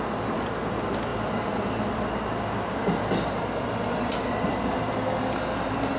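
Running noise of a JR East E233 series 8000 electric train heard inside the front car: a steady rumble and hiss from wheels on rail, with two sharp knocks about three seconds in and a steady tone coming in near the end.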